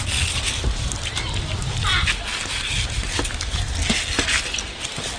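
A thin whiting knife sliding along between a gummy shark fillet's skin and flesh as the skin is pulled off, with small scrapes and clicks over a steady low rumble.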